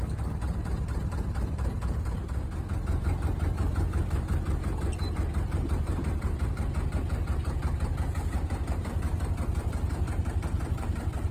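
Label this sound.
boat engine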